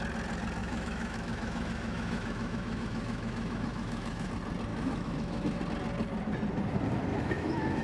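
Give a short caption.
GR12 diesel-electric locomotive's engine running as it pulls away.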